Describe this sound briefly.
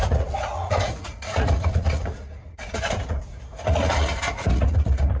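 Heavy Toyota G52 manual gearbox being wrestled and stood upright on the ground: a series of irregular heavy clunks, knocks and scrapes, several of them loud.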